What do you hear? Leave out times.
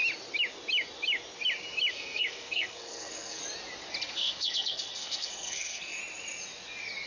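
Songbirds singing.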